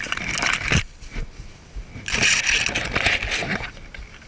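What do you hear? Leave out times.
Dry raffia grass rustling and crackling as gloved hands bunch it against camouflage netting, in several handfuls, with a few sharp clicks.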